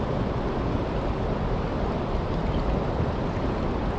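Steady rushing noise of wind and moving water around a kayak on the river, heaviest in the low end and unbroken throughout.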